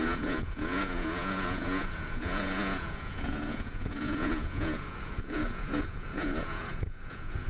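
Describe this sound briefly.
2015 KTM 250 SX two-stroke dirt bike engine heard from onboard, revving up and falling off again and again while riding.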